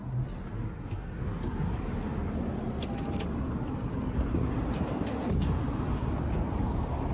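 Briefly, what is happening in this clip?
Steady low rumble of a car.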